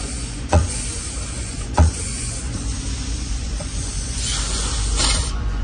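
Compressed-air check of a 6L80 transmission's 1-2-3-4 clutch circuit: sharp thuds as air is blown into the passage and the clutch piston applies, three about a second apart, then after a pause a short hiss of escaping air and a fourth thud. The check is for an air leak in the clutch's seals.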